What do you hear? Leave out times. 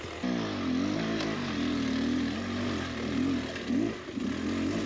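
A 300 cc two-stroke enduro dirt bike engine being ridden over rough trail, its revs rising and falling again and again as the throttle is blipped and rolled on and off.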